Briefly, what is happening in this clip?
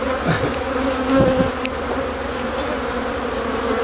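Honey bees from an opened colony buzzing in a steady drone, with individual bees now and then flying close past, their buzz briefly louder and bending in pitch.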